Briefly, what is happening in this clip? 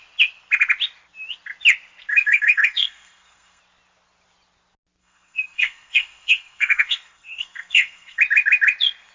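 Bird chirping.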